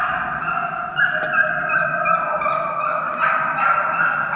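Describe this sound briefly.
A pack of deer hounds baying on a chase, several dogs giving long, overlapping drawn-out cries.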